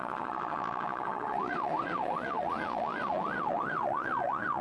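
Sirens sounding. A slow rising-and-falling wail runs together with a fast warble. About one and a half seconds in, the warble changes to a yelp that sweeps up and down about three times a second, while the wail carries on.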